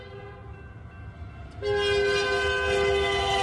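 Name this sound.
train horn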